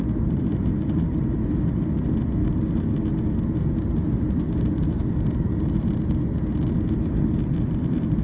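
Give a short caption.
Steady, deep jet engine and airflow noise heard inside the passenger cabin of a Boeing 737 climbing after takeoff.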